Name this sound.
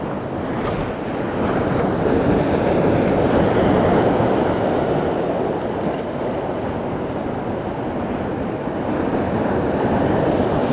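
ocean surf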